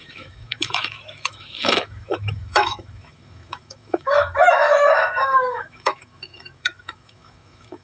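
A rooster crows once, a single call about a second and a half long, midway through. Before it come sharp clicks and scrapes of a metal spoon on a plate, the loudest a single sharp click.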